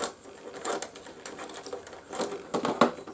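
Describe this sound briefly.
A screwdriver unscrewing a Torx bolt from a motorcycle's plastic fairing panel. Small metal clicks and scrapes come irregularly, about half a dozen.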